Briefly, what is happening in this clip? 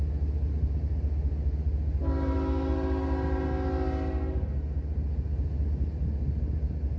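Diesel locomotive running with a steady, heavy low rumble.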